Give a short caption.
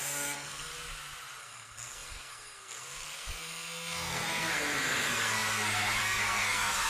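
DeWalt angle grinder with a cut-off wheel running and cutting into the sheet-steel door top of a car body.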